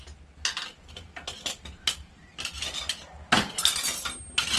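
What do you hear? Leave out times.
Metal hand tools clicking, clinking and scraping on the Honda CT110 engine's piston, an irregular run of sharp knocks.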